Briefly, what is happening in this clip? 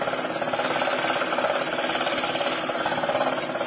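Scroll saw running steadily, its blade stroking up and down as it cuts through plywood along a glued paper pattern.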